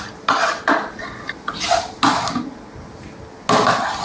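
Metal spoon stirring batter in a plastic mixing bowl, with several sharp knocks and scrapes of the spoon against the bowl's sides.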